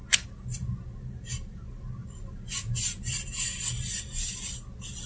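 A blade slitting the seal along the edge of a small cardboard product box: scratchy scraping strokes with a few sharp clicks, the densest scraping about two and a half seconds in.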